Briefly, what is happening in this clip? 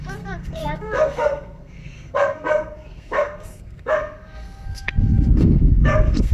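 A dog giving short, repeated yips and barks, about eight in all.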